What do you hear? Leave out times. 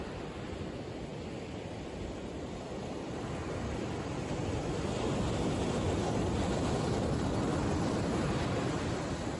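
Ocean surf breaking and washing up onto a sandy beach.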